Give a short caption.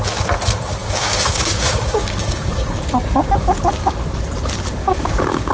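Chickens clucking softly in short runs of quick notes, with bursts of rustling.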